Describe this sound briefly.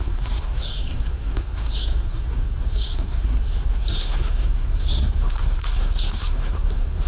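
Falcon tearing flesh from a quail on a glove: scattered sharp tearing and crackling clicks.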